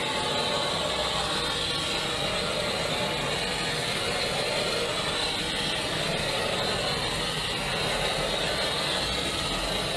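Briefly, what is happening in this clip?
Handheld blowtorch flame burning with a steady hiss as it is passed over wet epoxy resin.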